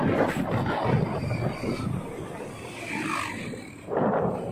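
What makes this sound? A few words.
wind noise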